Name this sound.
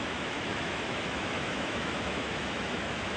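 wind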